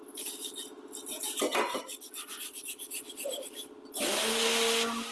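Wire brush scrubbing rust and brake dust off a rusty rear brake caliper bracket, in rapid back-and-forth scraping strokes. About four seconds in, a loud steady hiss starts; it is loud for about a second, then carries on more quietly.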